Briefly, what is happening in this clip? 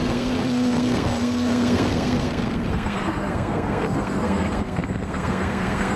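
Camera drone's motors and propellers humming steadily.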